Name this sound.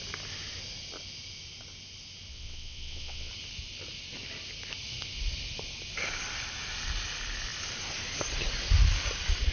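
garden hose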